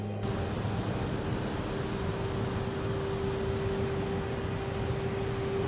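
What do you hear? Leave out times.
River rapids.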